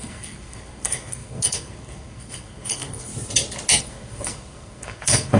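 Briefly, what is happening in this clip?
Irregular small clicks and taps of small metal parts being handled by hand.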